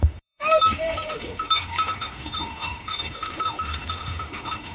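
A herd of goats bleating, many overlapping calls, with hooves clattering on a stony path. It starts about half a second in.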